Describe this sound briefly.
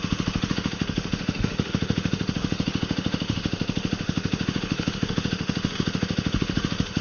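Dirt bike engine idling steadily.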